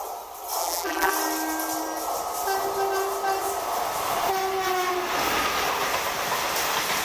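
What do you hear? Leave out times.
Passenger train's horn sounding in several blasts as it approaches.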